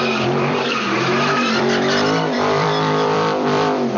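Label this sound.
car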